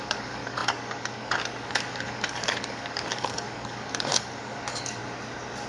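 Foil lid being peeled off a plastic yogurt cup: irregular crinkling and clicking, loudest a little after four seconds, with a metal spoon in hand against the cup.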